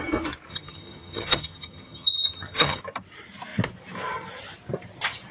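A car's starter cranking the engine without it catching, cutting off under half a second in. About two seconds in there is a very short, loud high-pitched beep, followed by scattered clicks and knocks.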